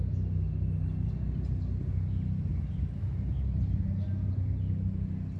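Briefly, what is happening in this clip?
Steady low rumble of motor traffic, with an engine hum holding one pitch throughout.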